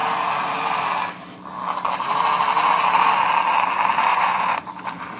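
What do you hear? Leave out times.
Plastic toy excavator pushed back and forth by hand on a hard floor.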